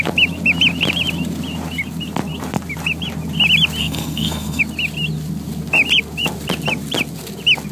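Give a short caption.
A brood of turkey poults peeping: many short, high chirps, several birds at once. Sharp taps are mixed in as the poults peck at the camera lens.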